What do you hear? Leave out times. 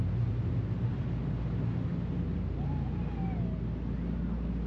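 Ferry engine running with a steady low drone while the propellers churn the water into a foaming wake at the stern, a broad rush of water noise over the hum as the ferry gets under way.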